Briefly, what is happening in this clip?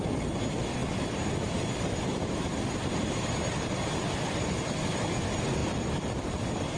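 Steady turbine whine and rumble from a parked ATR 72 turboprop on the apron, with two faint, constant high tones on top.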